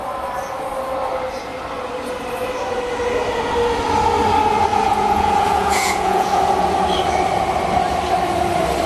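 Tokyo Metro 05 series commuter train pulling into the platform and braking, getting louder as it nears. Its motor whine falls slowly in pitch as it slows, and there is one sharp click about five and a half seconds in.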